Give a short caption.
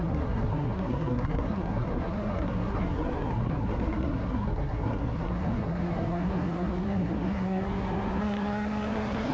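Aprilia Tuono V4R's V4 engine running hard at track speed, with wind rushing over the bike.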